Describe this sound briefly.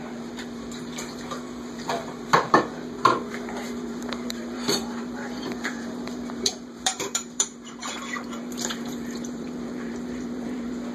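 Dishes, a plastic container and pans knocking and clattering irregularly in a stainless steel kitchen sink as a small child handles them, over a steady hum.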